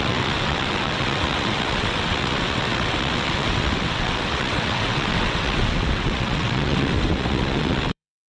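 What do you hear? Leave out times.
Steady rushing roar of Jog Falls, the Sharavati River plunging down a high waterfall, broken by three brief silences.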